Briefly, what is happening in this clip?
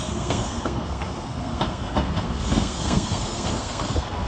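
Diesel High Speed Train with Class 43 power cars pulling out.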